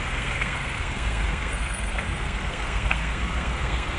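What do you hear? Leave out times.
Busy city road traffic heard from a footbridge above it.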